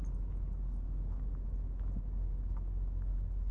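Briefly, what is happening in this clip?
Light jingling and irregular clicking from walking a dog on a leash over gravel, over a steady low rumble.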